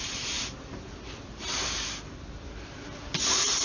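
Bee smoker's bellows squeezed three times, each puff a short hiss of air about half a second long, roughly a second and a half apart.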